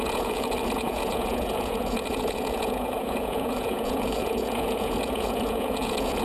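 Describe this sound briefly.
Merida O.Nine Team mountain bike riding over a rough forest trail.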